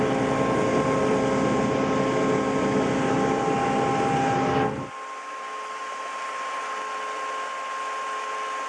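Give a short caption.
Horn of grand-scale F-unit locomotive No. 325 sounding the grade-crossing signal: two long blasts, a short one and a final long one, a multi-note chord. Under and after it the locomotive runs steadily along the track.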